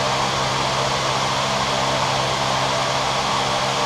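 A steady low hum under an even hiss, such as a running motor or fan makes.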